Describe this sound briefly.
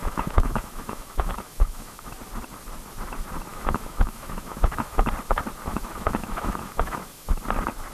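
Quick, irregular footsteps and knocks from a body-worn action camera jostling as its wearer moves through tall dry weeds, with brush rustling against it.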